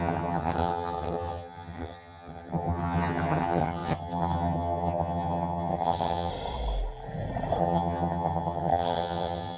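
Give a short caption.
A snorkelling diver breathing hard through the snorkel.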